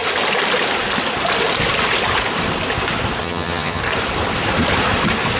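Choppy water lapping and splashing at the shore: a steady wash broken by many small splashes.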